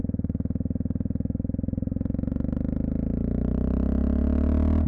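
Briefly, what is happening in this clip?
Honda FMX650's single-cylinder four-stroke engine running on the move.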